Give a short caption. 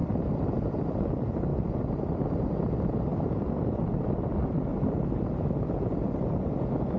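Triumph Tiger three-cylinder motorcycle under way: a steady engine drone mixed with wind rush on the microphone.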